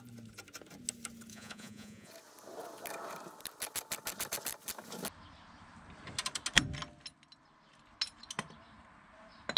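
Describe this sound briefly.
Steel hand tools clinking as a ball-joint extractor is fitted to a car's steering ball joint.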